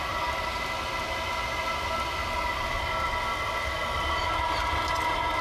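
Chinese diesel air heater running at a steady 3 Hz setting: a constant low rumble from the exhaust outlet with a steady whine from the combustion fan, slowly getting a little louder.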